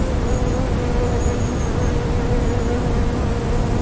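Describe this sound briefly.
A flying insect buzzing close to the microphone, a steady hum that wavers slightly in pitch, with short high chirps of meadow insects here and there over a steady background hiss.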